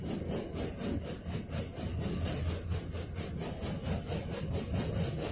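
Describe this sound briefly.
KTM-5 (71-605A) tram running along the line, heard from inside the car: a steady low rumble of the wheels and running gear.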